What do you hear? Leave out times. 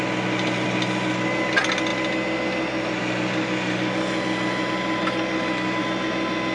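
John Deere 1025R compact tractor's three-cylinder diesel running steadily while its 260B backhoe digs, holding a constant hum.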